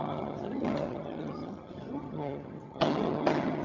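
Padel ball being struck and bouncing during a rally: a sharp pop about a second in, then two more about half a second apart near the end, each echoing briefly.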